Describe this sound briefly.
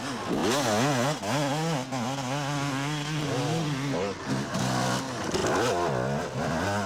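Enduro dirt-bike engines revving up and down as the bikes ride off along a woodland trail, the pitch rising and falling with the throttle.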